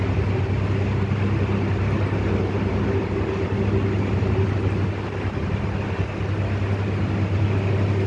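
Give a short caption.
Steady low machine hum under an even rushing noise.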